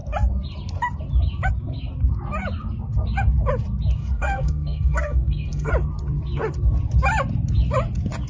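Young puppies whining and yelping in short, high calls, about two a second, as they crowd around a milk bottle.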